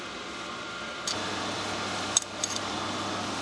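A few light metallic clicks from micrometers and a setting standard being handled, over a steady machine-shop hum; a low hum steps up about a third of the way in and stays on.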